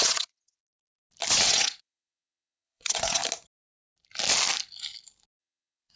Sound effects > Objects / House appliances
sounds of bones breaking with eggshell crackings used audacity playing with pitches and speed, but most importantly: playing with the EQ filter, the main element of adding bass boost to your sound designs.